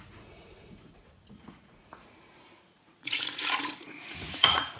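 Water, loosened with the dough starter, poured from a glass jug into an empty stainless steel mixer bowl. It splashes in two short pours, the first about three seconds in and the second a second later.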